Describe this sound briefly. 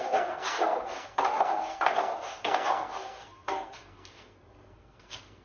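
Drywall knife scraping joint compound along the wall and across the edge of a metal mud pan, in repeated strokes with sharp clicks of the blade against the pan.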